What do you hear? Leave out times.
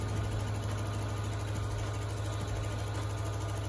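Pump set that supplies water to a hand-turned borewell drill, running steadily at one speed with a loud, even low hum.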